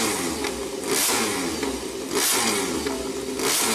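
Repsol Honda MotoGP bike's V4 engine blipped repeatedly on the throttle, a sharp rev about once every second and a quarter with the revs falling away after each.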